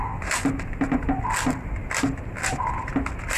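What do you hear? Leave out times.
Plastic 3×3 Rubik's cube being twisted by hand.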